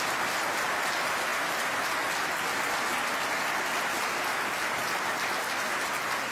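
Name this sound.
audience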